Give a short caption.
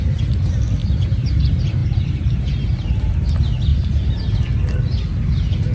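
Steady low wind rumble on the microphone.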